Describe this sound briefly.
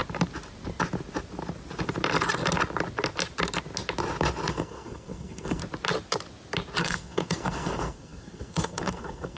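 Hands handling and working on a first-generation Apple Magic Keyboard: many scattered sharp clicks of plastic and keys, with several short stretches of scratching and scraping.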